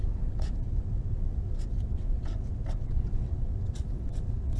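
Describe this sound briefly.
Marker pen drawing short dashes on paper.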